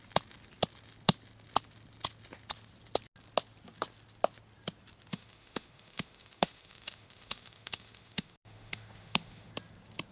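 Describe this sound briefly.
A pestle pounding red chillies and garlic in a mortar.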